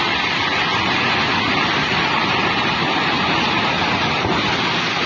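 A swollen river in flood rushing past in a steady, loud, unbroken wash of water noise.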